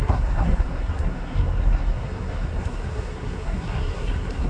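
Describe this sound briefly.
Outdoor ambience: a steady low rumble.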